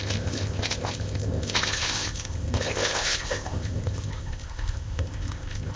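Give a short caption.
Wind rumbling on the microphone.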